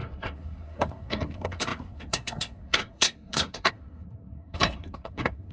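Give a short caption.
Hand tools on the Jeep's rear track bar bolt: irregular metallic clicks and clinks of a wrench and ratchet working the 21 mm bolt loose.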